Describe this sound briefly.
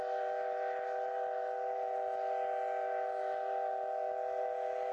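Steam whistle of the class C12 tank locomotive C12 66 blown in long blasts, each a held chord of several pitches that slides up as it opens. Between the two blasts comes a short run of rapid, even exhaust beats.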